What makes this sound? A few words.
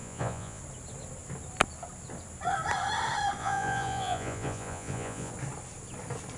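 rooster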